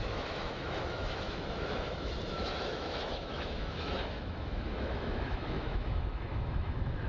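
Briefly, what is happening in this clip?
Boeing 757-200 jet airliner on final approach: engine whine over a low rumble.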